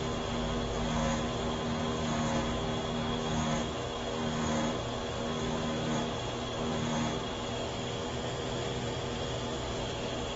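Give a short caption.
Pen-style rotary tattoo machine running with a steady buzzing hum while shading fake skin.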